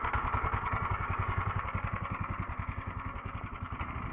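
Woodster PC 13 plate compactor's 6.5 hp single-cylinder petrol engine running on its first cold start, with a fast, regular firing beat. Near the end it slows and fades as the cold engine begins to stall.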